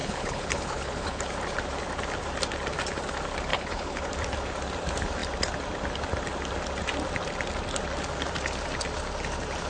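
American bison hooves clicking and scuffing irregularly on asphalt as a herd walks past, over the steady low hum of an idling vehicle engine.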